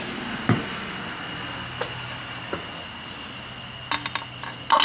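Steel gearbox shaft clinking against a ball bearing and the aluminium case of a Minarelli-type scooter engine as it is test-fitted by hand after being sanded down from oversize. There are a few sharp metallic clinks about four seconds in and again at the end, and otherwise a low background.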